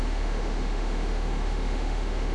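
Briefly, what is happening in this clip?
Car engine running in low gear, heard from inside the cabin, as the car pushes through soft mud on a field track.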